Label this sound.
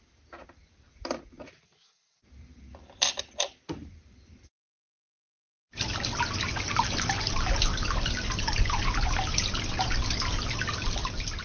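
faucet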